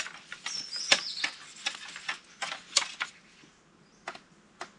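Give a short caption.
Small jungle bamboo (cane) being cut and gathered by hand: leafy stalks rustling.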